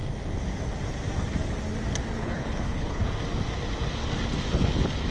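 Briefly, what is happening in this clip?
Wind buffeting the camera microphone during a fast downhill bicycle ride on asphalt, a steady rush of noise.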